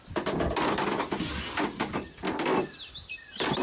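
Knocks and rustling of handling, then from about three seconds in a small bird giving a string of short, high chirps, the nesting mother bird calling as her nest in a hanging flower basket is approached.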